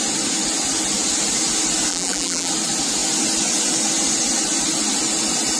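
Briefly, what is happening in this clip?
Gravity-feed air spray gun hissing steadily as it atomises paint.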